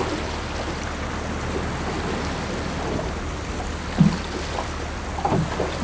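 Shrimp boat's engine running with a steady low hum, with a few dull knocks about three and a half seconds in and again a second or so later.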